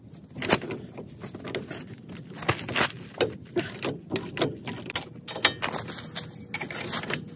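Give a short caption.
Metal hand tools working the bolts on a truck's front steering knuckle and tie rod: irregular clicks and clinks of a socket wrench and metal parts.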